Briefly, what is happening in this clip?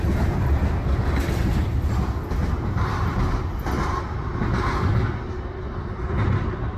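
Freight train cars, flatcars loaded with large open-top containers, rolling past with their wheels clicking over the rails.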